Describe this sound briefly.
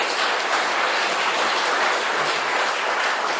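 Audience applauding.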